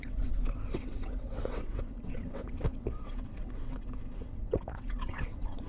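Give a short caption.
Ice being bitten and chewed close to a clip-on microphone: irregular sharp crunches with wet, slushy chewing between them, over a steady low hum.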